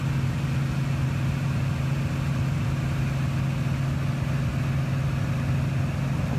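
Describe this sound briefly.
Light single-engine airplane's engine and propeller running steadily in flight, heard from inside the cabin as a loud, even low hum of constant pitch.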